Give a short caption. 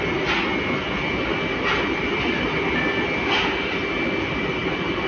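Steady foundry machinery running.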